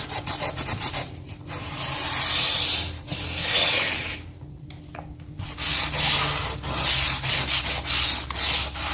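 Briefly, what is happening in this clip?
Tip of a grout colour-sealer applicator bottle scrubbed along the grout joints of a ceramic tile floor.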